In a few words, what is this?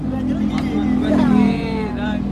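vehicle engine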